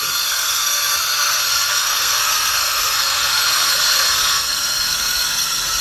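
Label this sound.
drill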